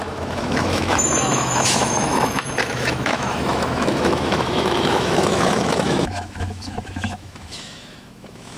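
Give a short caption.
Skateboard rolling, grinding and sliding along a concrete ledge, with repeated sharp clacks of the board popping and landing.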